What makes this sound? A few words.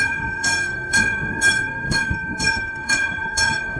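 crossing bell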